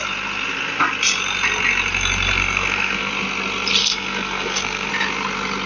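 Diesel engine of a CAT 424B backhoe loader running as the machine drives slowly over cut sugarcane stubble, with a steady low hum that swells briefly about halfway through. A few short sharp clicks sound over it.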